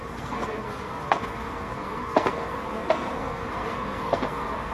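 Padel rally: several sharp pops of the ball off the solid padel rackets and the court, coming at irregular intervals of about a second, over a murmur of spectators talking.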